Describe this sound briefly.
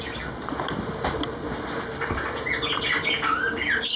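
Pet budgerigars chirping in their cage.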